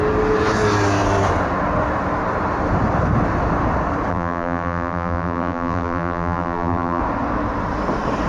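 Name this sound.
road traffic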